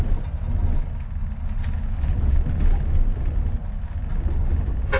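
Steady low rumble of a moving road vehicle, engine and road noise heard from on board, with a short click near the end.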